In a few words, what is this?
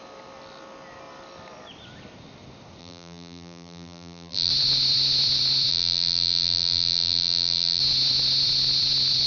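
insects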